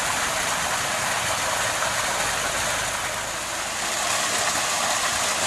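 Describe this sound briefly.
Small waterfall pouring into a stream.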